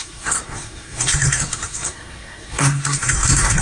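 Typing on a Bloomberg terminal keyboard, entering personal details into form fields: two runs of quick key clicks, one about a second in and a longer one near the end.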